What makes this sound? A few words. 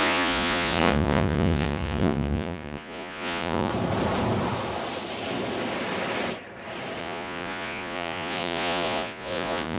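wind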